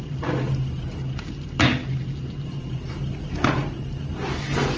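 Plastic parts of a diecast Ferrari 599 model car being pulled apart by gloved hands: one sharp click about two seconds in, a softer click a couple of seconds later, then rustling handling, over a steady low hum.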